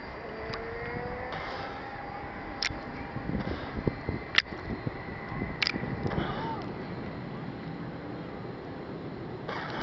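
Sea water sloshing and lapping around a camera held at the surface by a swimmer, with a few sharp clicks in the middle.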